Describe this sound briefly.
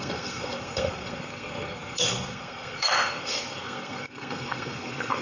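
Metal ladle clinking and scraping against a pressure-cooker pot while stirring chickpeas in liquid.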